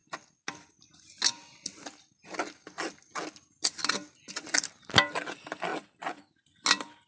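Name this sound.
spoon on pan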